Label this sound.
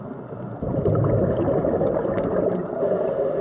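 water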